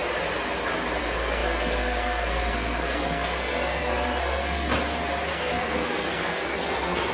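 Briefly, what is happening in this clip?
Shark upright vacuum cleaner running steadily as it is pushed over a hard laminate floor, its motor a constant whine over rushing air.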